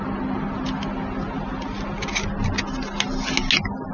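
Grey plastic parts of an Airfix Fairey Gannet kit handled and pressed together as the undercarriage bays are dry test-fitted into a wing: a scatter of small clicks and taps, the sharpest near the end, over a steady low hum.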